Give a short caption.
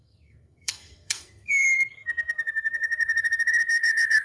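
Medan-type white-rumped shama singing loudly: phrases of clear whistles, rising slurred notes and quick runs of notes, separated by short pauses.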